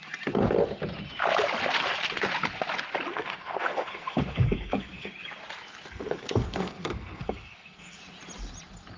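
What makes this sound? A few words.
kayak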